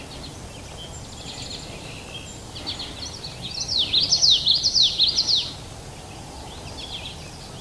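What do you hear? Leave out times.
Wild birds calling in spring woodland.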